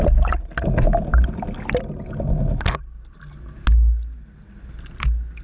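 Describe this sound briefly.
Water sloshing and gurgling around an underwater camera housing, broken by many irregular knocks and scrapes as the housing bumps against the handline and gear, over a faint steady hum.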